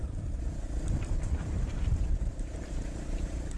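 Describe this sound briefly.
Trail motorcycle engine running and pulling along a loose, rocky track, its pitch rising and falling with the throttle over a heavy rumble.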